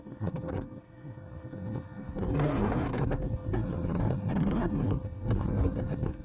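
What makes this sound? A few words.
wind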